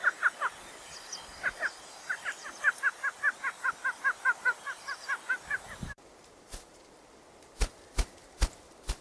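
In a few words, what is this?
grouse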